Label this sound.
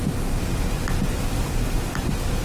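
computer mouse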